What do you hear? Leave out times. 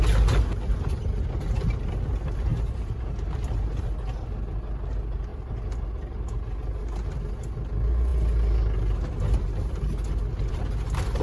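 Diesel engine of an Iveco Daily 4x4 camper van running as it drives off-road: a steady low rumble that shifts in level several times.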